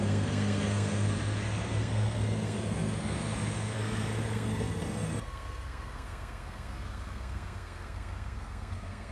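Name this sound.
diesel train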